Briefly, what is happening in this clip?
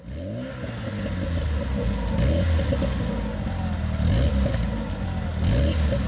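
1982 Porsche 924's 2.0-litre four-cylinder engine through a Dansk exhaust, revving and accelerating hard, its pitch climbing again and again as it goes up through the gears.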